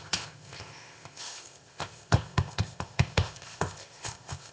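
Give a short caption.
Hands kneading and folding a soft ball of tortilla dough on a floured countertop.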